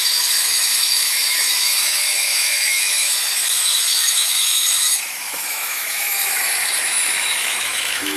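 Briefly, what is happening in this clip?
Storm wind and rain noise.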